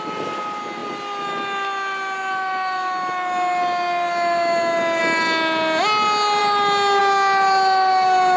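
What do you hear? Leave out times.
Fire engine's mechanical siren winding down, its pitch sliding slowly lower.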